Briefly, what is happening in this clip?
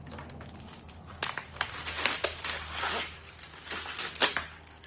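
Cardboard box being torn open and plastic wrap crinkling as packed parts are pulled out, in irregular bursts of tearing and rustling over a steady low hum.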